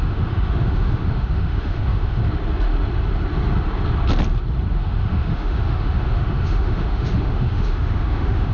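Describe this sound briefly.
Wind rumbling on the microphone of a bicycle-mounted camera, over tyre noise on asphalt while riding, with a dozen or so sharp clicks scattered through.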